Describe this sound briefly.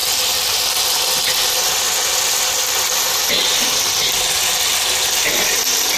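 Diced potatoes sizzling steadily as they fry in oil in a nonstick pan, stirred with a wooden spatula, with a few short knocks.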